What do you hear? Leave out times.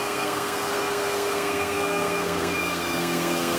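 SEBO Automatic upright vacuum cleaner running continuously with a steady high whine, pushed back and forth over a carpet mat.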